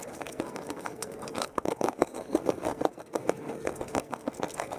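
Close-miked ASMR eating sounds: rapid crisp clicks and crunches from chewing baked clay and from fingers working a sticky paste. They are busiest a little past the middle. A faint steady hum runs underneath.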